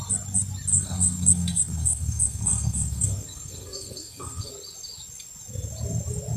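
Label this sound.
insects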